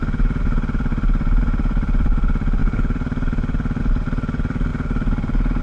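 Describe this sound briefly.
Dirt bike engine running at steady low revs while the bike rolls slowly.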